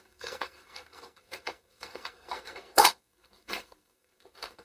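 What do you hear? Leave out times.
Fishing-lure packaging rustling and crinkling in short bursts as a lure is unwrapped by hand.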